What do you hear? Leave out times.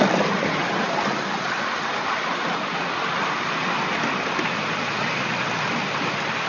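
5-inch gauge live steam model of an LNER Peppercorn A1 Pacific running along its track, with steady running noise.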